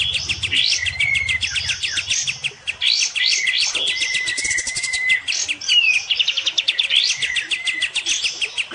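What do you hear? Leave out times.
Kapas tembak bulbuls singing almost without pause: rapid, buzzy rattling trills with short slurred whistled notes between them. It is a singing duel between neighbouring caged birds.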